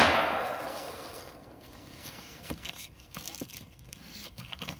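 A Joker Fireworks Big Bomb triangle firecracker explodes with one sharp bang, its echo dying away over about a second and a half. A few faint clicks follow.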